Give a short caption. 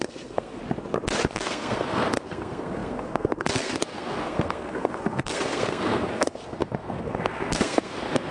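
Consumer firework battery (cake) firing shot after shot: a rapid, unbroken string of launch bangs and bursts overhead, loud throughout.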